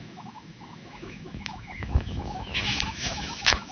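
Guinea pigs making soft, short squeaks and chirps. Near the end come two sharp clicks, the second the loudest, with a short rustle just before the first.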